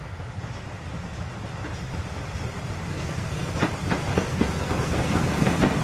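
Double-headed steam train, led by LMS Ivatt Class 2MT 2-6-0 No. 46521, approaching and passing close by with a steady rumble and steam hiss, growing steadily louder. From about three and a half seconds in, the wheels click over the rail joints as the locomotives go by.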